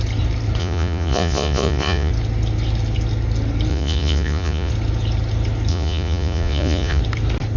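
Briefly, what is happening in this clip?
Liquid pouring and dripping from a plastic tub into an aluminium pot, over a steady low rumble.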